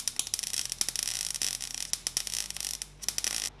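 Arc welding on a beer can: a continuous crackle from the welding arc that cuts off abruptly near the end, over a low steady hum.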